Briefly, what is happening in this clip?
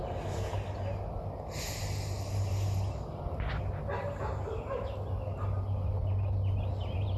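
Dogs barking faintly over a steady low hum.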